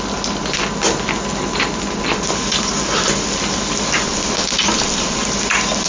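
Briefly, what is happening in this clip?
Marinated pork ribs and potato slices sizzling on an electric griddle.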